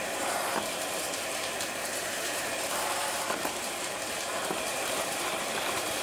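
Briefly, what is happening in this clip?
Stick vacuum running steadily across a hardwood floor, sucking up scattered crunchy debris that now and then clicks and rattles up the wand.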